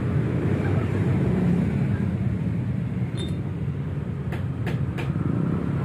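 Steady low rumble of road traffic, with a few short metallic clicks about three and a half to five and a half seconds in as a stainless steel end cap is pressed onto the end of a motorcycle muffler.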